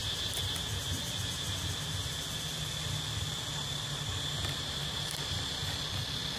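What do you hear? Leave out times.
Steady, high-pitched insect chorus of crickets or cicadas droning without a break, over a low rumble.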